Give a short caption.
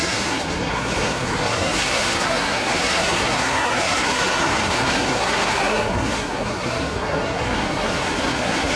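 Wagons of a slow mixed freight train (tank cars and container flats) rolling past: a steady rumble and clatter of steel wheels on the rails.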